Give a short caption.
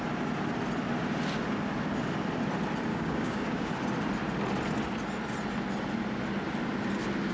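Engine and road noise heard from inside a moving vehicle, a steady loud hum.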